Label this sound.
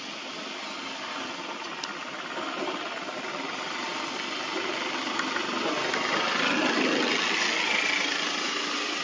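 background noise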